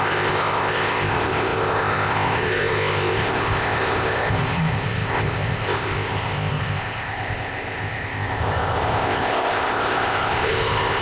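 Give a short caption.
Ligier LMP3 race car's Nissan V8, heard from inside the cockpit, pulling up through the gears with the pitch rising and dropping at each upshift.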